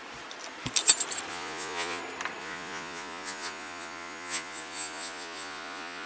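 Keys jangling with the wearer's movement: a burst of metallic jingles about half a second in, then scattered light clinks, over a steady hiss of wind and camera noise.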